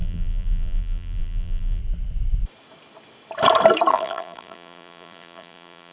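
Low rumble of water moving against an underwater camera, cut off abruptly; about a second later a short, loud bubbly splash of water churning near the surface, heard from underwater.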